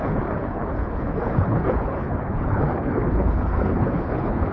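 Steady rumbling wind noise on the microphone mixed with sea water sloshing around a kayak.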